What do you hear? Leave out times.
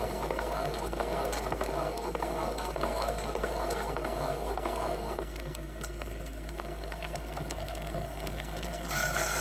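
Keurig 2.0 coffee brewer finishing a brew: coffee running into a mug.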